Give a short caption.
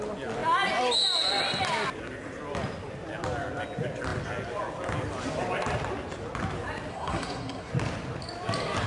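A basketball bouncing and being dribbled on a hardwood gym floor during a game, repeated knocks, mixed with shouts and chatter from players and spectators in a large gym.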